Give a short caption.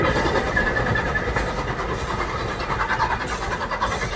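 Two Terrier 0-6-0 tank engines double-heading, their rapid exhaust beats chuffing as the train pulls away and fading steadily into the distance.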